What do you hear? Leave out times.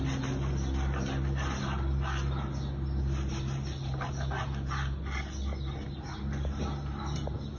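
Knife slicing a tortilla-wrapped roll on a plastic cutting board.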